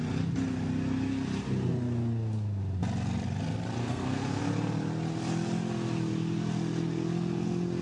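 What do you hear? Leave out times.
Car engines revving up and easing off again and again as two derby cars manoeuvre and ram each other, with a few sharp knocks along the way.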